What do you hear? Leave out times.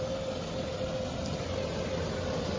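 Komatsu hydraulic excavator's diesel engine running steadily, with a steady whining tone over the engine noise.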